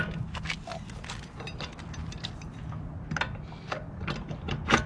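Socket and long breaker bar clicking and clinking on a car wheel's lug nuts as they are broken loose: irregular sharp metallic ticks, with a louder knock near the end.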